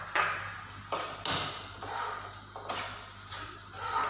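Metal spoon stirring thick carrot halwa in a frying pan: repeated scrapes and light knocks of the spoon against the pan, roughly one or two a second, over a steady low hum.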